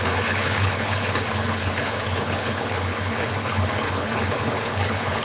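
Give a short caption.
Sweet-and-sour sauce with chicken, bell peppers and pineapple bubbling at a boil in a wok on a gas stove.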